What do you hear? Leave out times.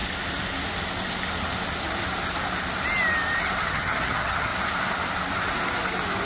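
City street noise with vehicle traffic running steadily, with a few short high squeals or calls over it. The noise changes abruptly a couple of times.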